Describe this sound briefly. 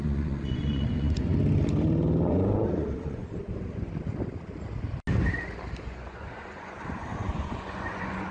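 Audi S8's twin-turbo V8 rumbling at low revs.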